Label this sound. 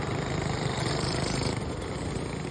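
go-kart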